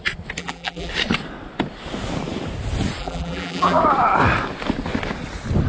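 Shotgun being reloaded by hand: a quick run of small metallic clicks as shells are pushed into the magazine. Then rustling of the blind and straw, with a brief voice-like call about four seconds in.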